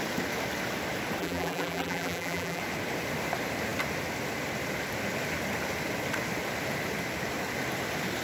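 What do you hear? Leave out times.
Fast-flowing mountain stream of glacial snowmelt: a steady, even rush of water.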